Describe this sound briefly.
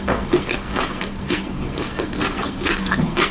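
A person biting into and chewing a crisp-coated plant-based no-chicken piece, with many short crunches from the breading.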